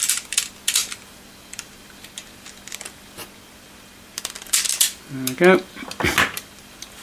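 Self-adjusting wire strippers clicking as their jaws clamp and strip the insulation off green hookup wire: a cluster of clicks at the start, another about four and a half seconds in, and one sharp snap about six seconds in.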